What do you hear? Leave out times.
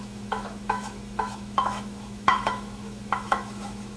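Spatula scraping melted chocolate, peanut butter and butter out of a tilted nonstick saucepan into a stainless steel bowl of Chex cereal.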